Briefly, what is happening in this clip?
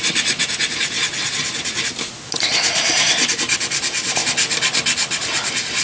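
Colored pencil shading on paper.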